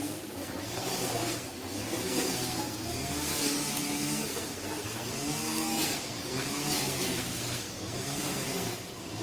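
A motor vehicle's engine revving up and down repeatedly, its pitch rising and falling every second or two.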